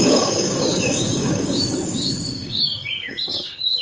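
Birds calling with short, clear whistled chirps that come more and more often through the second half. Under them, a low rushing noise fades away over the first three seconds.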